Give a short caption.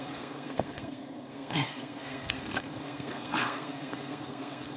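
Honeybees buzzing in a steady hum around a freshly cut wild honeycomb, with a few short rustles and knocks from the comb and plastic bag being handled.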